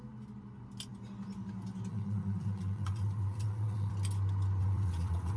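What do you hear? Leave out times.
Boeing 737 MAX 8 cabin at the gate.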